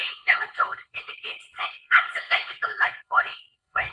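Speech only: a narrator talking steadily, with a thin, telephone-like tone.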